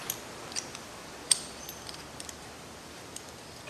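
Sparse, light metallic clicks and clinks from a steel tube-flaring tool being handled and opened to free freshly flared copper tubing; the sharpest click comes about a second in.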